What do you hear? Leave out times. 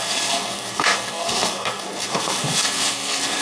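Rustling of thin plastic food-handling gloves and a plastic bag, with several sharp crinkles, over a steady hiss.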